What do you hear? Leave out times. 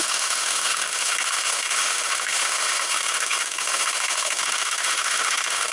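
Wire whisk beating eggs and sugar fast in a stainless steel saucepan, the wires clattering against the metal pan in a rapid, even rhythm.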